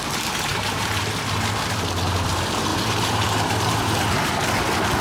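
Steady rush of running water with a low hum underneath.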